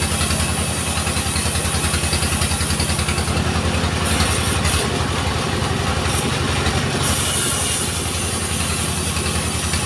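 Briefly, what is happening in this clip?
Engine of a small portable sawmill running steadily, with a regular low pulsing beat.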